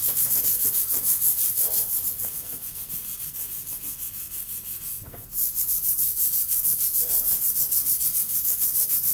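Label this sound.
pot scrubbing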